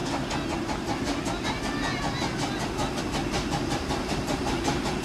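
Steam tank locomotive DSB F 441 working towards the listener, its exhaust beating in rapid, even chuffs over a low rumble.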